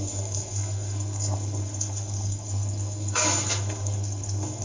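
Fish gravy simmering in a steel pot with a faint fizz over a steady low hum, and one sharp clink of metal against the pot about three and a half seconds in.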